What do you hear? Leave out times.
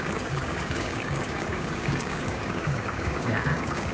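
Coconut-milk vegetable curry boiling in a frying pan: a steady bubbling with many small irregular pops.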